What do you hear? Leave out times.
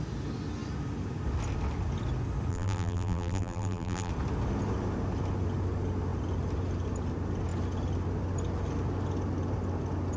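ATR 42-600 turboprop cabin noise on final approach: a steady low drone from the engines and propellers.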